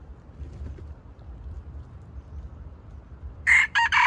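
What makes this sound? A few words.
rooster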